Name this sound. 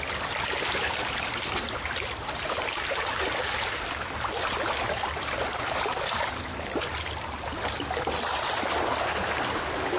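waves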